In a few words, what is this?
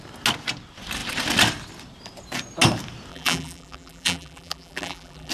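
pigeon crates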